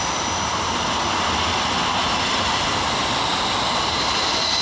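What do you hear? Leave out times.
Northern Class 333 electric multiple unit pulling away past at close range: a steady rush of wheels on rail with a high electric traction whine in several tones, swelling gently a few times.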